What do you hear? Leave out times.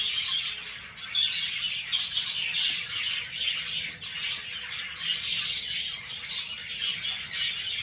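A flock of cockatiels chirping and squawking in an aviary: a dense, continuous chatter of many overlapping calls.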